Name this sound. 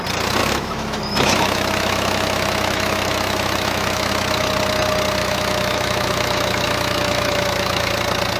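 tractor engine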